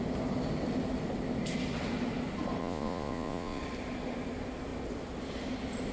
Kapitol, Katedrala
inside of the kathedral, after the celebration
9 June 2010, ~19:00